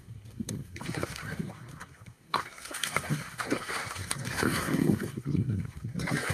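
A large hooked carp thrashing at the water's surface near the bank, making irregular splashes and sloshing as it is played in on the line.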